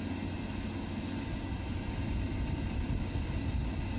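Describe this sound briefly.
Large crawler crane's diesel engine running steadily with a constant low hum, as the crane holds its suspended weight.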